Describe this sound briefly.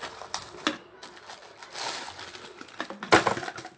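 Crumpled newspaper packing and plastic bags rustling and crackling as hands dig through a cardboard box, in uneven bursts with a few sharp clicks.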